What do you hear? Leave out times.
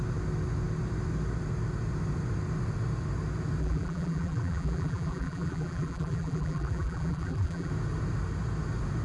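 Steady cabin noise inside an Airbus A220 airliner in flight: its Pratt & Whitney geared turbofans hum under rushing airflow.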